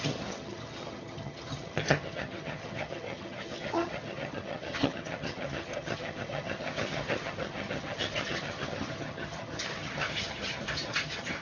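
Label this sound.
dog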